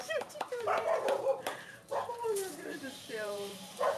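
Women laughing and exchanging short excited exclamations, in bursts rising and falling in pitch.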